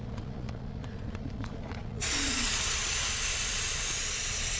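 A steady low hum with faint ticks, then about two seconds in a loud, even hiss that starts suddenly and cuts off abruptly.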